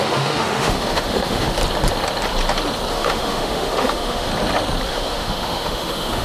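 A 16mm-scale live-steam garden railway freight train running, heard from one of its wagons: a low rumble of the wheels on the track, starting about half a second in, with irregular sharp clicks and clacks.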